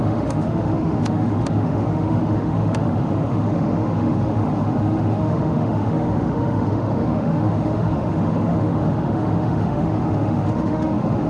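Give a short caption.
Steady, loud cabin noise of a Boeing 777-300ER in flight: the General Electric GE90-115B turbofan running at a steady high power together with the rush of air past the fuselage, heard from a window seat beside the engine.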